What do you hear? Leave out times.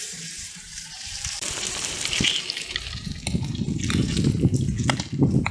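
Marinated fish pieces sizzling in hot oil in a frying pan. The sizzle starts suddenly as the first piece goes in.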